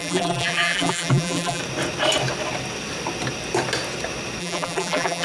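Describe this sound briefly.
Hands handling a Raspberry Pi board and its cables on a wooden desk.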